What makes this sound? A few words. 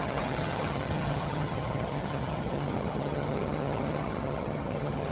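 ocean waves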